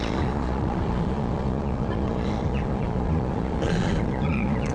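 Steady low engine hum of a passing canal narrowboat, with two short bird calls over it: one right at the start and one about three and a half seconds in.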